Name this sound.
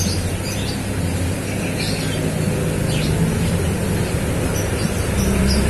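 vehicle engine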